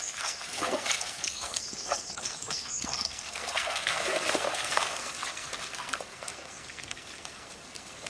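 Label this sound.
stream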